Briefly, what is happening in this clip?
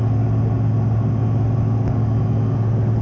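Steady engine and airflow noise inside a jet airliner's cabin during the climb after takeoff: a strong low hum under an even rush, with no change in pitch or level.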